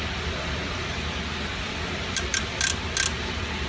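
Steady low background hum with a quick run of four light clicks a little past the middle, from a fingertip working a handheld scan tool's touchscreen.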